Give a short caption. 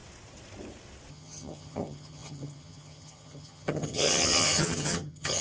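Cordless drill run in three bursts into the wooden window frame and plank wall.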